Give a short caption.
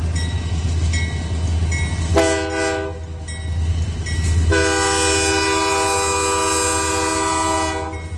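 Horn of CN 2530, a GE C44-9W diesel locomotive leading a freight train.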